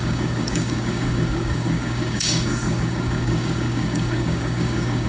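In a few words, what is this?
eating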